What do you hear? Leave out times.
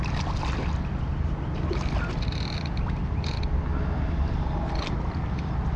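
Steady low rumble of wind and water against a kayak's hull, with scattered light clicks and taps from the tackle and boat.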